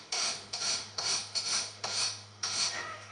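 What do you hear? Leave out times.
Hand file rasping across the head of a steel coach bolt clamped in a vise, cutting a flat to make a T-bolt.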